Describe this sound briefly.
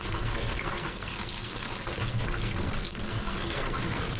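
Chicken karaage deep-frying in hot oil: a steady, dense sizzle and crackle of bubbling oil, with a faint steady low hum underneath.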